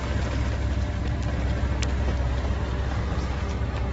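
Pickup truck engine idling, a low steady hum heard from inside the cab, with one faint click about two seconds in.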